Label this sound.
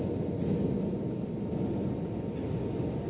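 camera shutter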